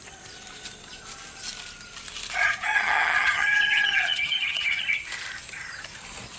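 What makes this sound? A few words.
rooster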